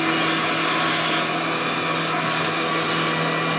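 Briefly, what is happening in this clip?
Kubota DC70 combine harvester's diesel engine running steadily as the machine drives forward, an even hum with no change in pitch.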